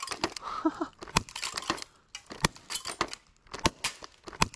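Irregular sharp clicks and clinks, about two to three a second, from carrying and handling a loaded airsoft grenade launcher while walking.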